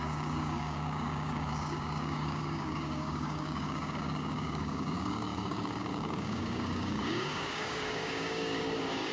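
Two drag race cars' engines running loud at steady revs on the starting line, the pitch stepping up about five seconds in and rising again about seven seconds in, then holding high.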